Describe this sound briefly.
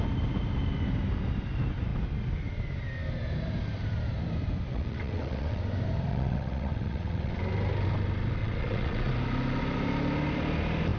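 Honda ST1300 Pan European's V4 engine running under way, its pitch rising and falling as the bike accelerates and slows, over a heavy rumble of wind on the microphone.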